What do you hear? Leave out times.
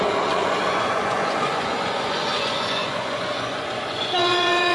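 DCC sound decoder in a model Class 21 diesel locomotive, played through a small EM1 speaker: the diesel engine sound, recorded from a German diesel-electric with the same engine, runs throughout.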